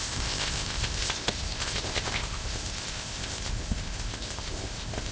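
Pork sizzling on a cast-iron cauldron-lid griddle (sotttukkeong) over a wood fire: a steady crackling hiss with a few sharp pops.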